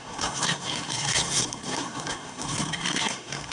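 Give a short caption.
Crisp batter crust of buttermilk fried chicken crackling and crunching as a piece is torn apart by hand.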